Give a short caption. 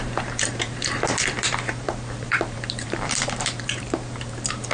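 A person chewing food close to the microphone, with irregular clicks of chopsticks against a plastic takeout container.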